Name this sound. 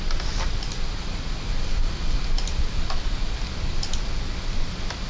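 computer mouse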